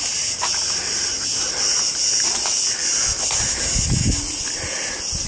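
Steady high-pitched chirring of insects, with a few low thumps and scuffs of footsteps on a rubble-strewn floor in the second half.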